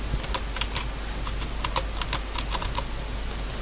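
Computer keyboard being typed on: a run of about a dozen separate keystrokes at an uneven pace.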